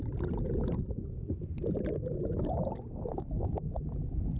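Muffled underwater churning and gurgling picked up by a submerged camera as a landing net is swept under a hooked catfish, with bubbles and many small clicks and knocks.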